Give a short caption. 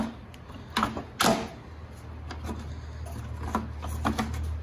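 Hard plastic clicks and knocks as a wiring-harness connector is pushed and seated into a GM truck underhood fuse block.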